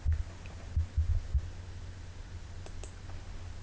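Low steady hum with several dull low thumps in the first two seconds and a couple of faint clicks near the end.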